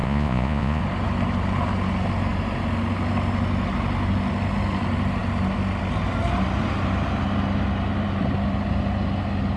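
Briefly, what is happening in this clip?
Kubota L5240 tractor's four-cylinder diesel engine running steadily while the tractor is driven.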